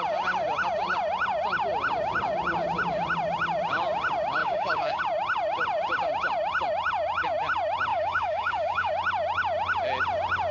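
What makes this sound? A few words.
siren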